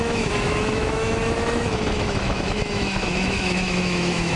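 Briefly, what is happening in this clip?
Racing kart's two-stroke engine heard on board at high revs, its pitch climbing on the straights and dropping each time it slows for a corner.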